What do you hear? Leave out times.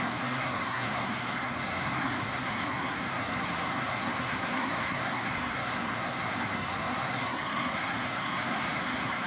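The 500 hp John Deere diesel engine of a self-propelled hay mower running steadily, with steady whining tones over its low drone.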